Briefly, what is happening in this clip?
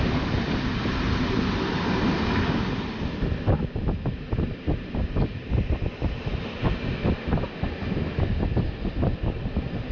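Sleeper coach running on rails.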